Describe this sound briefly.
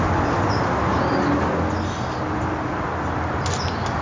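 Steady outdoor background rumble, with a few sharp clicks of smooth beach stones being set down and knocked on a concrete sidewalk.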